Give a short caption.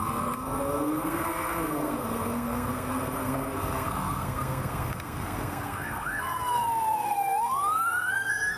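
Emergency vehicle siren in a fast yelp.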